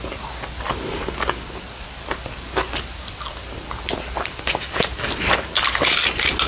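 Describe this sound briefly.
Close-miked eating sounds: chewing with wet mouth clicks, and bites into a foil-wrapped gyro with the aluminium foil crinkling. The sounds come in several louder clusters of crackling and crunching.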